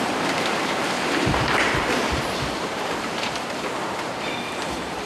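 Steady hiss of room noise in a large church hall, with a few soft knocks and shuffles about one and a half seconds in.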